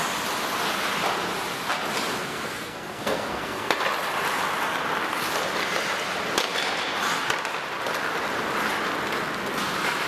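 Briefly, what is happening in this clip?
Ice hockey skates scraping and carving across the ice, with a few sharp clacks of sticks hitting pucks.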